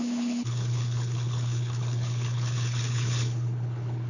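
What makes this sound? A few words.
power tool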